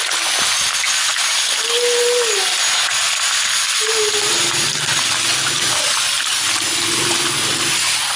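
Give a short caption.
Dogs eating cooked rice from a metal tray: scattered small clicks and smacks of chewing and licking.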